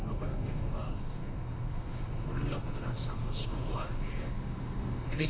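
Steady low rumble of a car driving, heard inside the cabin, under a man talking.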